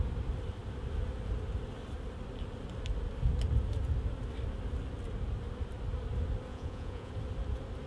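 Honeybees humming steadily over an open hive during an inspection of a gentle colony, over a low rumble, with a few faint clicks as frames are handled.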